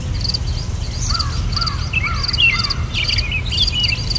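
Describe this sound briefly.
Nature ambience: insects calling in a rapid, even pulse, with many short, falling bird chirps over it and a low, steady rumble underneath.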